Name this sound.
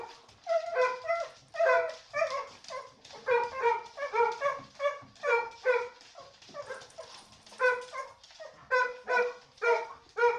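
dog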